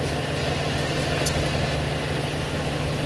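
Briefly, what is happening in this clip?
Freightliner trash truck's engine running steadily at low speed.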